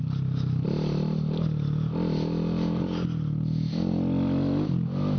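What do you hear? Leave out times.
Honda Grom's 125 cc single-cylinder four-stroke engine running as the bike is ridden, its pitch shifting with the throttle, with frequent knocks and scraping from the rough dirt trail.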